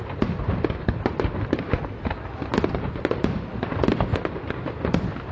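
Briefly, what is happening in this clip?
Fireworks display.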